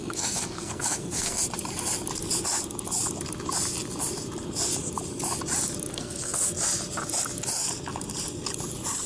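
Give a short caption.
Cocker spaniel puppies suckling at their mother's teats.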